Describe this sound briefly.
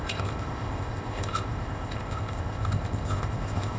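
Small metal carburetor parts clicking and tapping as the accelerator pump and its retaining stem are fitted by hand into a Rochester Monojet one-barrel carburetor body.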